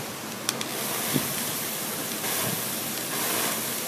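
Water spraying onto a torch-heated painted metal panel: a steady hiss, with louder stretches of spray about two and a half and three and a half seconds in.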